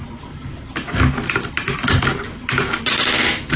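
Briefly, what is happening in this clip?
Irregular small clicks and taps of a hex driver, screws and plastic parts as the servo mounting screws are undone from a Tamiya TL-01's plastic RC car chassis, with a few louder knocks.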